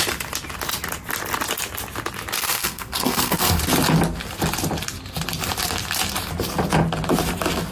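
Clear plastic zip-top bag crinkling and rustling in gloved hands as an oil sample bottle is handled and bagged, with a sharper knock about three and a half seconds in.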